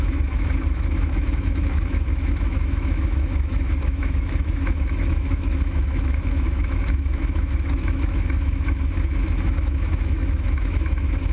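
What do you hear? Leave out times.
Steady in-flight noise of an open-frame ultralight aircraft: a heavy low rush of wind over the open airframe and camera, with a faint steady drone, unchanging throughout.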